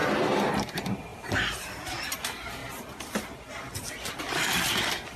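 Handling noise as a desktop computer tower is turned around on a workbench: scraping and rubbing, with two light knocks, one about one and a half seconds in and one just past the middle.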